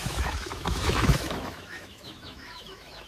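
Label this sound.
curtain rustling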